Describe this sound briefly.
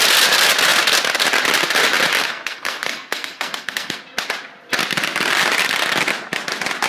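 A long string of Chinese firecrackers going off in a dense, rapid crackle.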